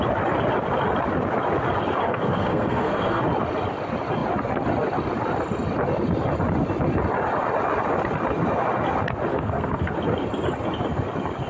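A motorcycle ride heard from the bike: a steady rush of wind and road noise with the engine running underneath, and a single sharp click about nine seconds in.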